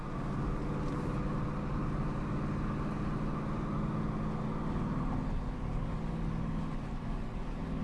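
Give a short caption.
2018 Ford Mustang GT's 5.0 L V8 through a Roush Jackhammer aftermarket exhaust, heard from inside the cabin while driving. It drones steadily at cruise.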